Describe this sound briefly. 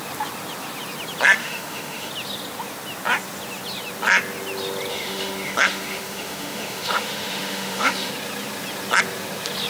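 Mother duck quacking.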